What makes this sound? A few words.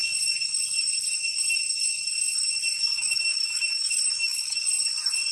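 high whine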